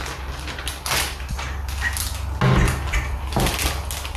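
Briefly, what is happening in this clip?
A few short, sharp knocks of a metal spoon and stainless steel bowl while ginger-garlic paste is spooned into a plastic bag.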